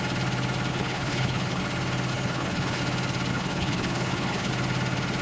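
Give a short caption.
John Deere 6150R tractor's six-cylinder diesel engine running steadily while it hydraulically tips a loaded grain trailer.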